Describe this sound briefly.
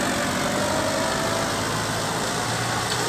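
Turbocharged diesel engine of a Powertrac Euro 60 tractor running steadily under load while it pulls a disc harrow through the soil.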